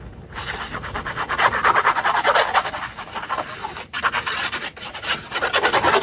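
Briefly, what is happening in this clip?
The fine metal tip of a squeeze bottle of liquid glue scratching and rubbing across cardstock as lines of glue are drawn on the back of a paper panel. It comes in several stretches of quick, fine strokes with brief pauses between.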